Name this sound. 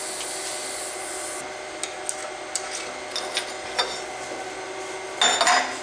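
belt grinder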